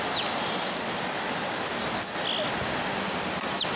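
Small birds chirping: a few short, high, falling chirps, and about a second in a thin, steady high whistle that lasts nearly two seconds, over a steady outdoor background hiss.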